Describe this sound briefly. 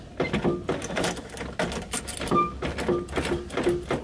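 Keys on a carabiner keyring jangling and clicking at the ignition switch of a 1986 Suzuki Samurai as the key is worked again and again, with no starter or engine sound at all: the owner suspects the battery is not fully hooked up.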